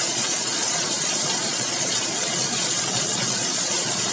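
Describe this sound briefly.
Heavy rain pouring steadily in a storm, one even hiss with no let-up.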